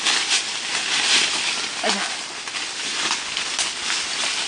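Leaves and twigs rustling and crackling with sharp snaps as people push through forest undergrowth and handle branches; one louder snap near the end.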